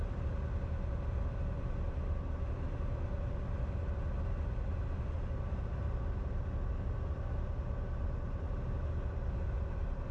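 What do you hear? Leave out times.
Volvo semi truck driving along: a steady low diesel engine and road rumble with a constant mid-pitched hum over it.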